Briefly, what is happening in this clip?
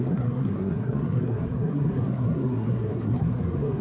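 A car driving steadily along an expressway: a continuous low rumble of tyre and engine noise, with a few faint brief ticks.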